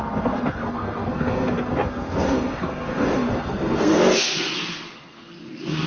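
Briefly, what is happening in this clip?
Jeep Grand Cherokee SRT8 V8 engine revving hard and running loud under throttle.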